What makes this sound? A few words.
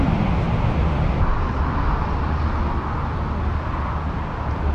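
road traffic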